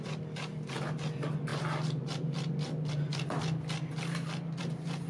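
Small hand tool scraping and rubbing over cement render in quick repeated strokes, about three a second, shaping a faux-rock texture. One sharp tap about three and a half seconds in, over a steady low hum.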